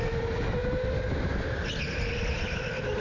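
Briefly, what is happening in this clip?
Electric go-kart motor whining, its pitch rising and falling with speed, over the rumble of the kart's tyres and chassis on a concrete track.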